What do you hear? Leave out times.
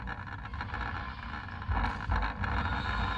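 Indoor volleyball game sound in a sports hall: a steady rumbling background noise.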